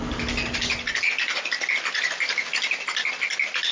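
A rapid, uneven run of light, dry clicks and ticks, several a second. It begins about a second in, after faint room tone.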